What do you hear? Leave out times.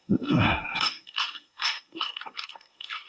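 A person eating spicy jjageuli stew.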